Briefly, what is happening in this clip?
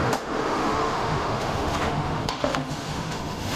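Steady fan and machine noise of commercial bakery ovens, with a few sharp clanks of metal baking trays being handled.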